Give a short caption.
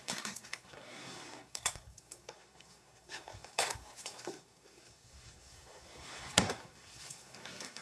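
Scattered knocks and clatter of hard objects being handled.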